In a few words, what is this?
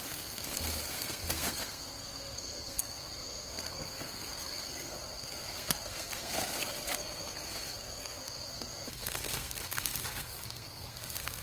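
insects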